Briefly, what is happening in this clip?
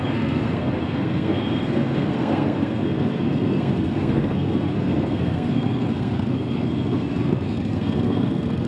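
A column of cruiser motorcycles riding in procession, their engines running loud and steady.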